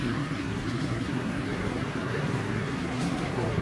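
A steady, loud rumble and hiss of background noise with no speech in it; the level drops slightly just before the end.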